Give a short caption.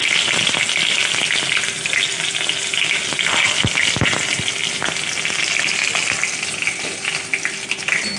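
Dried red chillies sizzling in hot oil in a kadai.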